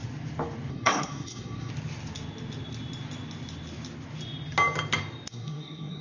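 Gram flour being sifted: a metal spoon scraping in a wire-mesh sieve and the sieve knocking against a glass bowl, giving scattered clinks, with a cluster of them about four and a half seconds in. A steady low hum runs underneath.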